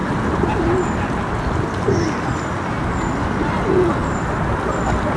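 Soft, low bird calls repeating about once a second over a steady outdoor background hiss, with faint high chirps. Near the end a goose starts honking loudly.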